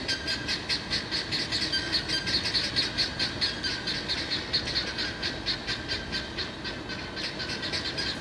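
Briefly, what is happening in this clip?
Outdoor summer animal chorus.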